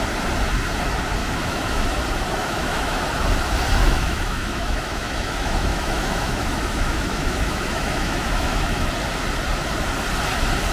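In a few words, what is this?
sea waves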